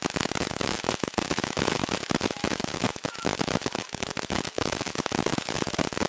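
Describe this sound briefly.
Several ground fountain fireworks burning at once: a hiss of spraying sparks under many sharp crackling pops.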